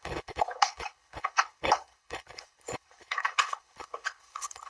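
Irregular light clicks and taps, about a dozen, of hard plastic parts and a metal hex key being handled while a gaming chair's plastic hinge cover is fitted; the sharpest click comes right at the start.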